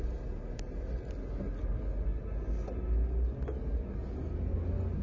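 Strong gusty wind buffeting the phone's microphone: a loud, steady low rumble of wind noise from a dust storm.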